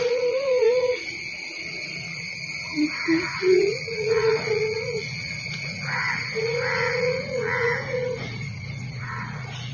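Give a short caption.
A person humming a slow, wavering tune in four short phrases with pauses between them, over a steady high-pitched background whine.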